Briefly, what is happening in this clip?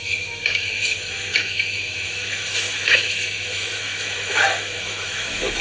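Loose rock and grit clicking and knocking in small irregular taps and scrapes, about a dozen.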